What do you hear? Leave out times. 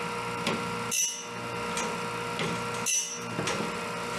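Homemade cam-driven bandsaw blade sharpener running: a steady motor and grinding-wheel hum.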